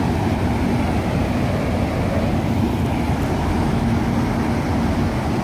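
Flood-swollen canal water rushing fast and churning through white-water rapids as a steady noise; it is muddy runoff from heavy rain in the hills.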